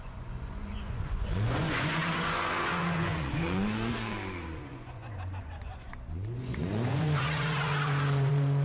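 Mk2 Volkswagen Golf engine revving hard as the car pulls away. The revs climb sharply twice and are held high each time, with a brief drop in between, and a noisy rush sits over the engine note while the revs are up.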